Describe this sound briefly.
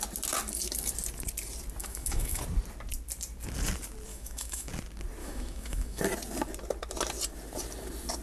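Crackling and clicking of a clear plastic deli cup as it is handled and its snap-on lid is pried off.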